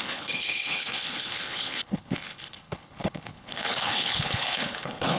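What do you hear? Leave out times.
Dry rolled oats pouring from a plastic container into a glass bowl: one long rustling pour.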